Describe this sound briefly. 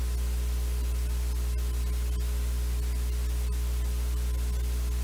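Steady low electrical hum with a row of faint overtones above it and a light hiss.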